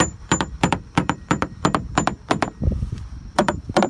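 Small hammer tapping quick, sharp strokes, about three to four a second, across the fiberglass transom of a 1985 Grady-White boat, sounding the laminate for voids or rot in the core. The tapping pauses briefly about three seconds in, under a short low rumble, then starts again.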